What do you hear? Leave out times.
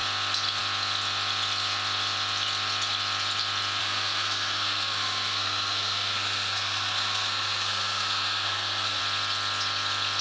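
Aquarium pump running, a steady hum with a constant hiss of moving water.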